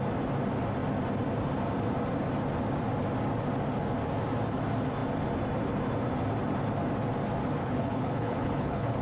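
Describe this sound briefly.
Steady cockpit noise inside an F-16 fighter in flight: jet engine and rushing air.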